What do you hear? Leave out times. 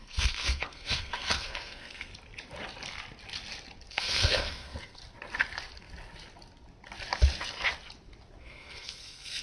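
Leather camera case being handled: leather rubbing and creaking, with scattered knocks.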